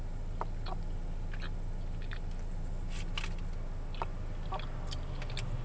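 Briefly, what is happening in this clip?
A person chewing a cookie close to the microphone, with scattered short crunches and mouth clicks, over a steady low hum inside a car.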